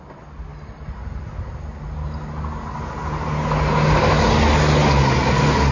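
CrossCountry Class 170 Turbostar diesel multiple unit approaching and passing close. Its diesel engine hum and wheel-on-rail noise grow steadily louder and are loudest as the cars go by near the end.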